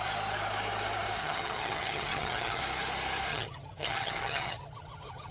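Steady vehicle motor noise with a brief drop about three and a half seconds in. After that, a fast-warbling, siren-like tone enters.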